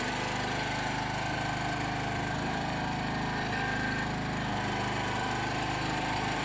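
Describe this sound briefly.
Honda GX390 13 hp single-cylinder gasoline engine on a Miller MB16 concrete power buggy, freshly started and running steadily while the buggy is driven. Its pitch shifts a little now and then.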